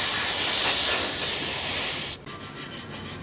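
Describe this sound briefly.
Sanding.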